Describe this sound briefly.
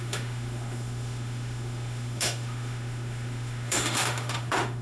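Metal hand tools clicking and clattering on a steel workbench as a torque wrench is handled and set down: a few light clicks.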